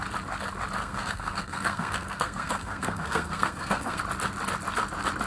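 Water and powdered drink mix sloshing and splashing inside a small plastic bottle shaken steadily by hand, a continuous rapid rattling wash of liquid that mixes the powder into the cold water.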